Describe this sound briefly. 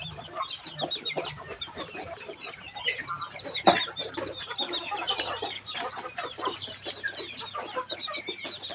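A flock of young heritage chickens clucking and chirping continuously as they feed at a trough. A few sharp knocks stand out among the calls.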